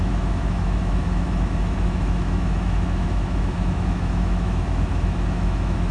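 Steady drone inside a semi-truck's cab at highway speed: the diesel engine's low hum with road noise over it.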